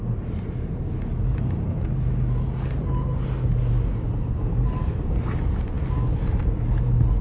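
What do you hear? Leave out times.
Car engine running as the car pulls away and drives slowly, a low steady rumble that grows a little louder.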